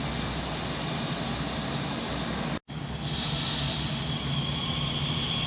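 Electric multiple unit train pulling into the platform with a steady hiss and a high whine of traction motors or brakes. A steady rumble of station background comes before a cut about two and a half seconds in.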